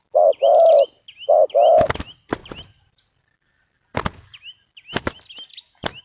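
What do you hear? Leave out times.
Spotted doves cooing: two runs of loud, low, paired coos.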